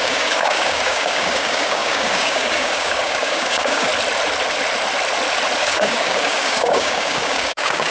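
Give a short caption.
Shallow rocky stream rushing, with scattered short splashes and knocks as river stones are lifted and set down in the water.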